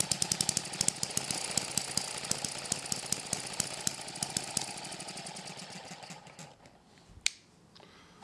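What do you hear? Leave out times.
Eachine ET6 horizontal hit-and-miss model engine with flying-ball governor running.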